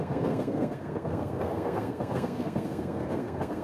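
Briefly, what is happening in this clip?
Cholan Superfast Express passenger train running along the track: a loud, steady rumble and clatter of coach wheels on the rails.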